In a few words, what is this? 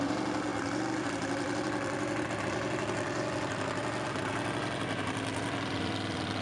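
truck engine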